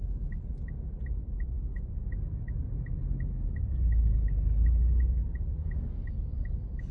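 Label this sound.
car interior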